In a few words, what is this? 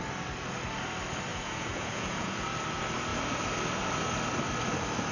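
motorcycle engine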